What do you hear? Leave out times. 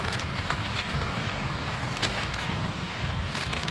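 Steady rain in the forest.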